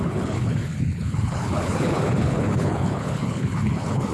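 Wind buffeting the microphone in uneven gusts, with the wash of sea water behind it.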